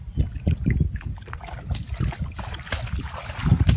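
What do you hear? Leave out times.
Splashing and sloshing in shallow muddy water as feet wade and a long-handled hoe chops into it, with irregular low thumps.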